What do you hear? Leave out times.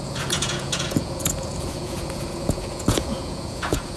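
Hand-stitching a heavy cotton canvas tent: scattered rustles, small clicks and scrapes as the needle is pushed through the canvas, pulled out with pliers and the artificial sinew drawn tight.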